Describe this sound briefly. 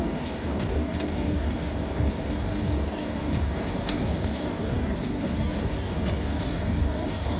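Steady low rumbling background noise, like machinery running, with a few faint light clicks.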